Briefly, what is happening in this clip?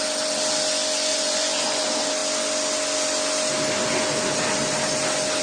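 Pressure washer running steadily, with a constant motor hum under the hiss of its water jet spraying the wheel arch and brake disc.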